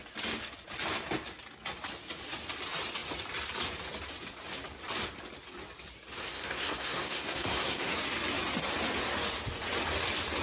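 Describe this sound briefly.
Thin plastic sheeting crinkling and rustling as it is pulled off a box spring.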